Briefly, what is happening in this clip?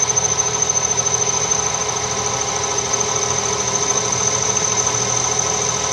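Metal lathe taking a facing cut across a small brake drum with a carbide-insert tool: a steady machining noise with a high whine over the running lathe.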